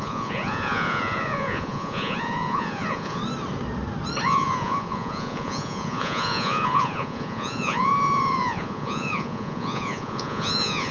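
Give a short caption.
Newborn tabby kittens mewing.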